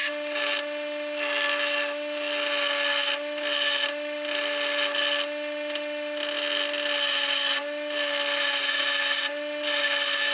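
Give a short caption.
Bench grinder motor starting up to a steady hum, with repeated harsh grinding as the steel head of a sledgehammer is pressed against the stone wheel.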